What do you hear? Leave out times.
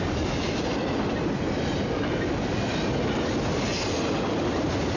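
A train rolling past close by on the BNSF Chicago Subdivision, its cars giving a steady loud rumble throughout. Over it runs a regular clickety-clack of wheels striking rail joints.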